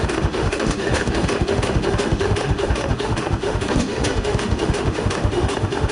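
A 1 1/2 hp Novo vertical single-cylinder hit-and-miss engine running: a steady, fast mechanical clatter, with a few louder sharp knocks here and there.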